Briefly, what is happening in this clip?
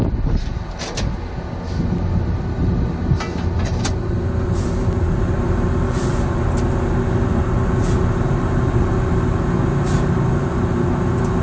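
Refrigeration condensing unit running: a 20 HP Copeland semi-hermetic reciprocating compressor and its condenser fans make a steady mechanical hum with a buzzing drone.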